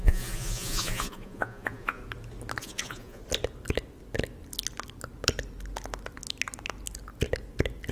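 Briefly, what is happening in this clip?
Close-miked ASMR mouth sounds: quick wet tongue clicks and pops in runs.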